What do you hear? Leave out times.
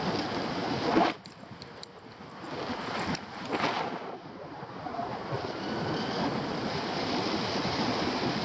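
Wind rushing over the camera microphone of a paraglider in flight.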